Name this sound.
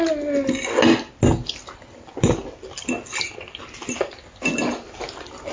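whining cry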